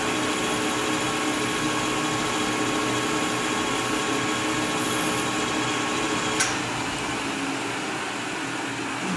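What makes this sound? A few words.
lathe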